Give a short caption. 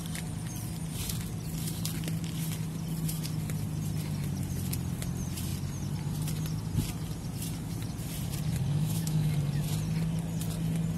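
Footsteps in rubber flip-flops along a dry dirt field path, an irregular run of light slaps and clicks, over a steady low hum.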